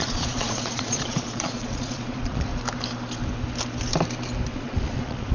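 Costume jewelry (bead necklaces, chains and watches) clicking and jangling in a plastic tub as a hand digs through it: a run of small, irregular clicks and rattles that dies down near the end.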